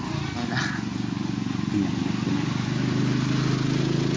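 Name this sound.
engine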